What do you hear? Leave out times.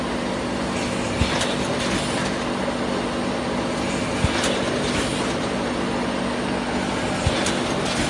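Vertical form-fill-seal snack packing machine with multihead weigher running.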